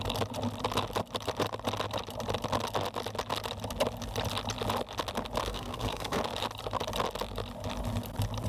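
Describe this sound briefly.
Mountain bike ridden down a dirt trail covered in dry leaves: tyres rolling over leaves and dirt, and the bike rattling with many small knocks over the bumps, over a steady rumble.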